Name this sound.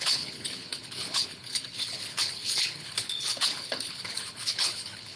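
clicking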